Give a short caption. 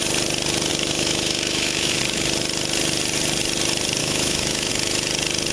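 A pressure washer's gas engine runs steadily under a continuous hiss of high-pressure water from a Mi-T-M 20-inch surface cleaner, whose spinning spray bar scours the concrete.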